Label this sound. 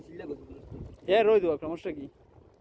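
voice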